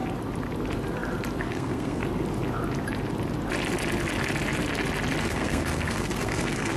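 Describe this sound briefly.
Soup bubbling at a simmer in a small saucepan.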